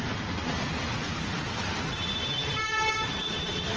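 Steady street traffic noise, with a short vehicle horn toot about two and a half seconds in.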